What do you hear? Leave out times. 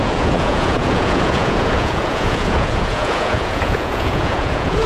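Rushing river water and waves around a moving canoe, with wind buffeting the microphone.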